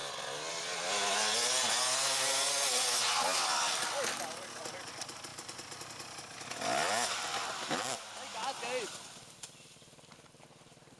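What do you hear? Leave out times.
Dirt bike engine revving hard under load on a steep dirt hill climb.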